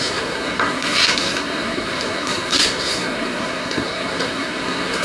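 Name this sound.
knife chopping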